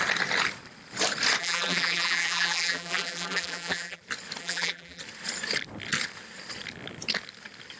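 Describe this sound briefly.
Salomon skis running downhill over packed, uneven snow.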